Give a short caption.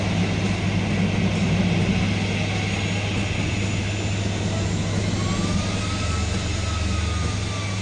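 Steady drone of an Airbus airliner's jet engines heard from inside the cabin while taxiing.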